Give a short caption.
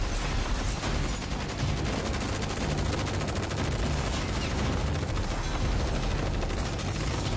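A fusillade of automatic rifle fire from several guns at once: rapid shots packed so close together that they run into one unbroken volley.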